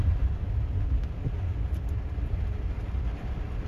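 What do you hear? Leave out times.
Car driving on a wet road in rain, heard from inside the cabin: a steady low rumble of engine and tyres under a hiss of rain and spray.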